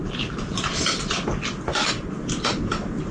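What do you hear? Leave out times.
Metal spoons clinking and scraping against stainless steel plates of rice and curry, in irregular sharp clicks, with chewing between them.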